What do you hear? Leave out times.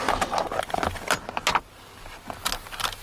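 A plastic storage box being unlatched and opened, with tea lights in thin metal cups clinking and rattling inside as they are handled.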